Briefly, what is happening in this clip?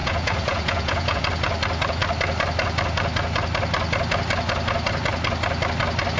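John Deere G's two-cylinder engine running with a steady, even popping beat.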